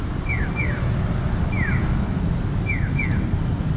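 Japanese audible pedestrian crossing signal chirping: short, high, bird-like chirps that fall in pitch, a single chirp alternating with a quick pair about every 1.2 s. Under it runs a steady low street rumble.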